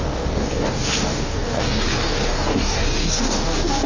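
Inside a double-decker bus: the diesel engine's steady low rumble, with scattered clicks and knocks from rattling fittings and handling.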